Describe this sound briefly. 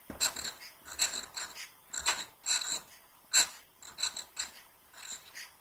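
Glass dip pen nib scratching faintly on paper in many short handwriting strokes.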